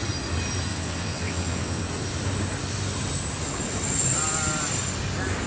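Double-stack container well cars of a freight train rolling past: a steady rumble of steel wheels on the rails, with thin, high-pitched wheel squeal that grows louder about three and a half seconds in.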